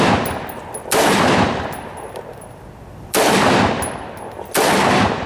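AR-15 rifle fired four times in semi-automatic. The single shots are unevenly spaced, about one and a half to two seconds apart, and each crack trails off over about a second.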